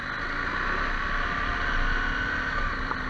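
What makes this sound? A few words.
motorcycle engine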